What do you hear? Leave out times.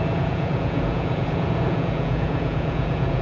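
Semi-truck's diesel engine running with a steady low drone as the truck rolls slowly forward.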